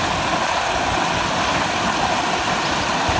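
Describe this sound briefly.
Stream water rushing over rock ledges and small cascades.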